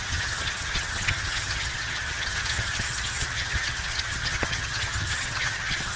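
An egg frying in a pan, heard close up: a dense, steady crackle of tiny pops and ticks as bubbles burst in the white, over a low hum.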